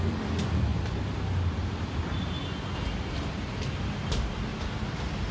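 Steady low rumble of road traffic from below, with sharp footstep clicks on a steel checker-plate walkway, at times about two a second.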